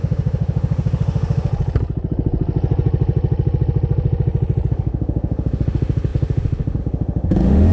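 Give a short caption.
Dirt bike engine running while riding, its revs changing as it goes.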